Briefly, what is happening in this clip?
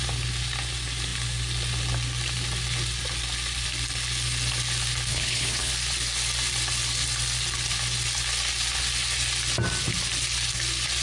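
Hybrid striped bass fillets searing in hot oil in a cast iron skillet: a steady frying sizzle.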